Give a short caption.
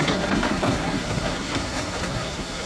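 A miniature 15-inch gauge steam train running past.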